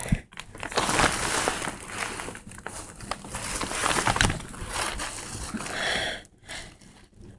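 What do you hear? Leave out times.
Praying mantis chewing through a Dubia roach's shell.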